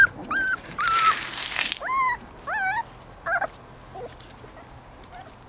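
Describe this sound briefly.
Young puppies whimpering and yipping in short, high-pitched, rising-and-falling cries.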